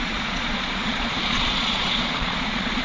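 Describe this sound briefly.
Creek water running steadily over stones in a shallow riffle, a continuous rushing with a little gurgle.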